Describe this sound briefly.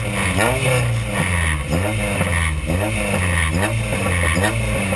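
Honda B16A 1.6-litre DOHC VTEC four-cylinder engine heard through a custom side-exit exhaust (4-1 header, test pipe, resonator, SLP Loudmouth muffler) while driving.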